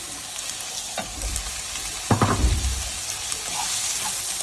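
Chopped onions and garlic frying in hot oil, a steady sizzle, with a spoon stirring and scraping the pan in short clicks and a louder knock nearly two and a half seconds in.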